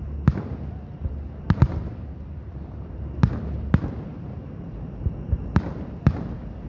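Aerial fireworks shells bursting: a string of sharp bangs at uneven intervals, some in quick pairs, over a steady low background rumble.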